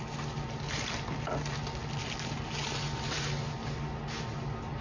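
Bubble wrap crinkling in a few short bursts as a diecast model truck is unwrapped and handled, over a faint steady low hum.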